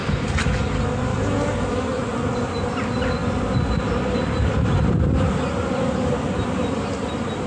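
Honeybees flying around the hive entrances, a steady buzz from many bees at once; the beekeeper calls these overwintered colonies healthy. A short low bump comes about four and a half seconds in.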